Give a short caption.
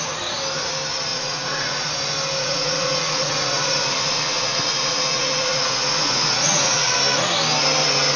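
SNAPTAIN S5C toy quadcopter's small electric motors and propellers whining steadily in flight.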